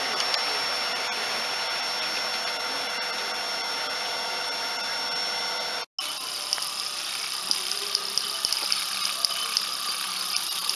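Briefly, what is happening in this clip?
A motor running steadily with a high whine over a hum. After an abrupt cut, a steady hiss with scattered light clicks, in keeping with a small live-steam garden-railway locomotive running along its track.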